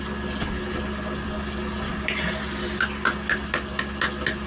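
Hands patting or clapping together, sticky with a jelly-like soap mixture: a single smack a little after two seconds in, then a quick even run of sharp smacks about four a second from about three seconds in.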